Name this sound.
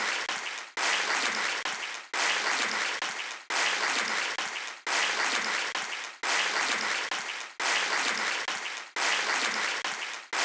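applause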